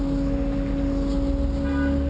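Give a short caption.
Motor vehicle engine running close by: a steady droning hum over a low road rumble.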